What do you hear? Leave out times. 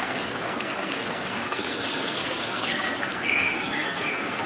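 Steady rushing noise like running water.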